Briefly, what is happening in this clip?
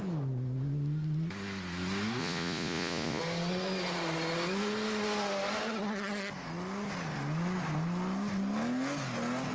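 Rally cars driven hard through corners on snow: engines revving up and down, the revs swinging repeatedly as they are throttled through slides, one car after another with abrupt cuts between them. Among them are a Mitsubishi Lancer Evolution and a BMW E30 M3.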